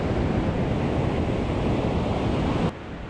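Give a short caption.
Sea surf breaking on a beach, with wind on the microphone.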